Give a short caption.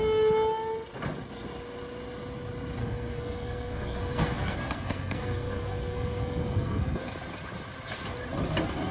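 Mack LR side-loader garbage truck with a Labrie Automizer body: the engine running under a steady whine that comes and goes as the hydraulics work.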